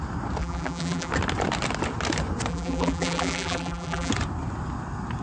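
Crinkling and rustling of a foil-lined freeze-dried food pouch and the clear plastic bag inside it being pulled open and handled, busiest in the middle.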